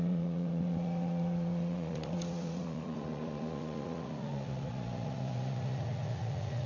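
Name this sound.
outboard motor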